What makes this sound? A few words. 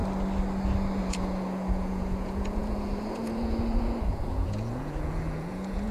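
engine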